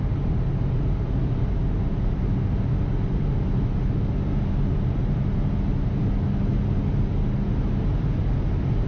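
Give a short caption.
Peugeot 508 Hybrid's 1.6-litre turbocharged four-cylinder petrol engine under full-throttle acceleration at high speed, heard from inside the cabin. Its drone climbs slowly in pitch and drops at each of three upshifts of the 8-speed automatic, over heavy wind and road noise.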